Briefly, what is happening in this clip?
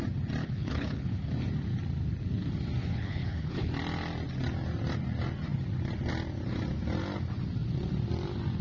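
Trail motorcycle engine running steadily over rough ground, with scattered short knocks and clatter.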